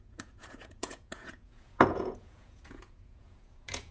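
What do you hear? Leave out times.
Kitchen handling sounds: scattered clinks and knocks of utensils and dishes.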